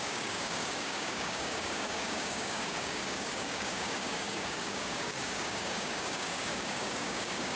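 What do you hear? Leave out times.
Many swimmers splashing through a freestyle race in an indoor pool, a dense, steady wash of water noise echoing in the hall.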